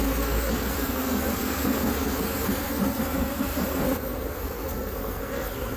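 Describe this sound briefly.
Honeybees buzzing around an open hive in a steady, dense hum. The colony is queenless and defensive.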